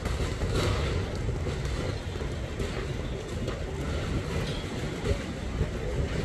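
Train running along the station tracks: a steady low rumble.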